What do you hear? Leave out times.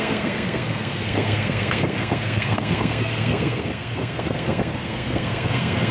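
Steady low mechanical rumble of heavy mining-plant machinery or engines.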